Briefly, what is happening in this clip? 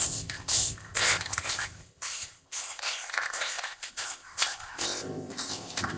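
Aerosol spray paint can hissing in many short bursts as black paint is sprayed onto the metal parts of a portable gas stove.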